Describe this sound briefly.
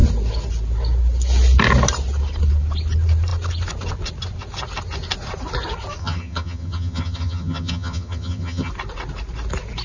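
Rusty steel parts of an old hand drill being handled.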